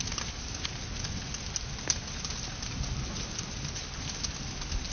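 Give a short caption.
Thunderstorm ambience: a steady low rumble with many scattered light ticks of raindrops.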